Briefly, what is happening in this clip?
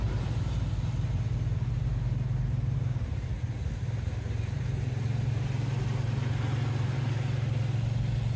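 Tuk-tuk's small motorbike engine running at a steady drone, with tyres hissing on the wet road.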